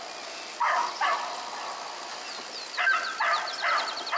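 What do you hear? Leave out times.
Hunting hounds barking in bursts of a few quick barks each.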